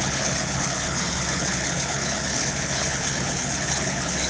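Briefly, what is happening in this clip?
New Holland TR96 combine's diesel engine idling steadily.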